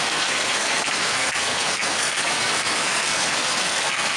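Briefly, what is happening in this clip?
Heavy typhoon rain falling steadily as a dense hiss, with many sharp taps of individual drops striking close by.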